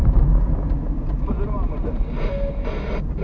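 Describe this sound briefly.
Steady low rumble of a car's engine and tyres, heard from inside the cabin while driving slowly. Stretches of indistinct talk come and go several times over it.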